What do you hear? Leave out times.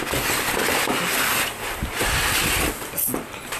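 Molded pulp cardboard insert scraping and sliding out of a cardboard box, with irregular rustles and sharp knocks of cardboard against cardboard.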